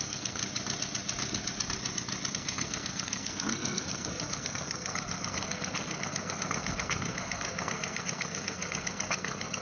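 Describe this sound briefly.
Suzuki GSX-R1100 inline-four motorcycle engine idling steadily.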